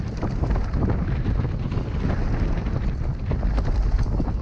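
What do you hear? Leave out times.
Mountain bike descending fast on a loose gravel and dirt trail: steady wind roar buffeting the helmet camera's microphone, with constant clatter of tyres on stones and the bike rattling over bumps.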